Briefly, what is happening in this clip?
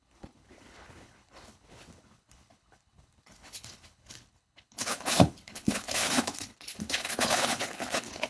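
A ferret rummaging in a cardboard box of Christmas gift bags and tissue paper, rustling and crinkling the paper in irregular bursts with short pauses.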